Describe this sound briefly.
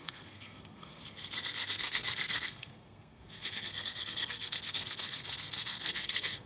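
Steel wool scrubbing a wet etched PCB, scouring the black printed resist off the copper traces.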